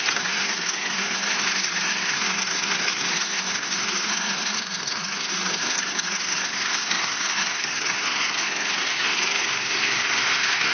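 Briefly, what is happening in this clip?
Case 930 tractor's engine running steadily under PTO load, driving a Massey Ferguson 41 sickle mower. The mower's reciprocating knife clatters steadily as the cutter bar cuts grass.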